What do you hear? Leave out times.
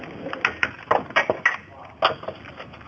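Irregular clicks, scrapes and rattles of hand work on a car's underside, as the plastic lower splash shield and its fasteners are worked loose, with a few longer scraping spells.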